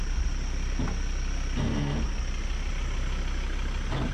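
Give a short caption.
4x4 truck engine running under load, with a few sharp knocks.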